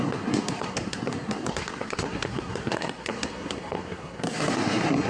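Aerial fireworks shells bursting overhead: a rapid, irregular run of sharp cracks and pops, with a heavier bang about four seconds in.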